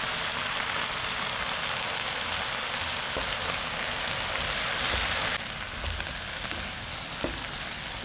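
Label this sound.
frying pan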